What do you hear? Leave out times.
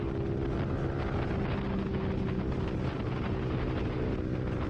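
Yamaha sport bike ridden at highway speed: heavy wind rushing over the microphone, with the engine holding a steady hum underneath.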